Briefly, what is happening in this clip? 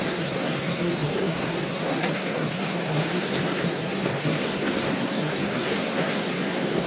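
Steady noise of a busy exhibition hall: an even hiss of ventilation and distant crowd murmur.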